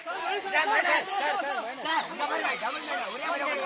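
Several voices shouting and calling out at once, loud excited chatter that overlaps throughout.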